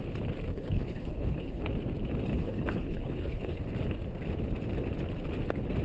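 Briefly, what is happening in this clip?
Wind buffeting the helmet camera's microphone as a mountain bike descends a rocky track, with the bike rattling and scattered sharp knocks as it hits loose rocks.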